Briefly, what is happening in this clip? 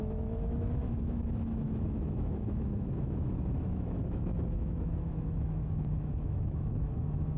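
Kawasaki ZX-6R's inline-four engine on its stock exhaust, heard from the saddle over wind rush.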